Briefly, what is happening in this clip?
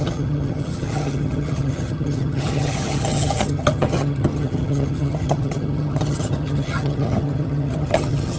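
Cardboard phone box being opened by hand: a paper seal tearing, cardboard sliding and scraping apart, and light taps and clicks against a wooden desk, over a steady low hum.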